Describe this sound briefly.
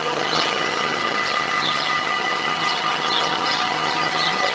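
Dutch level-crossing warning bells ringing continuously, several bells together making a steady ringing drone, as the crossing stands closed for an approaching train.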